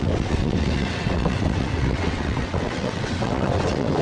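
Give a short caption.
Double-stack intermodal freight train's well cars rolling past.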